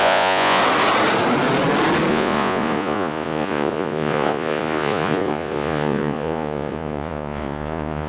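Fighter jet's engine roaring loudly as it flies past, the pitch of the roar shifting as it goes by, then slowly fading over the last several seconds.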